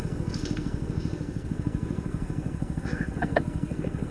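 A 50cc single-cylinder moped engine idling with an even, rapid low pulse.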